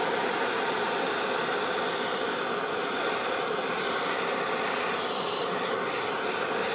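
Gas blowtorch burning steadily, its flame heating a fluxed elbow joint up to silver-soldering temperature.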